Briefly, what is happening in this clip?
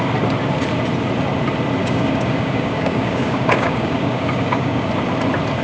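An engine running steadily at idle.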